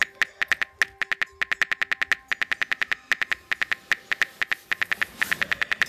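Phone on-screen keyboard click sounds tapping out a text message letter by letter, fast and even at about eight to ten clicks a second, with a few short pauses.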